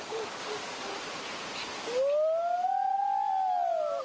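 Waterfall rushing steadily. About two seconds in, the rushing cuts out and a long whistle-like tone rises and then falls in pitch.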